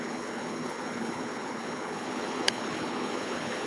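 Steady, even hiss of background room noise with a faint low hum, and one small click about two and a half seconds in.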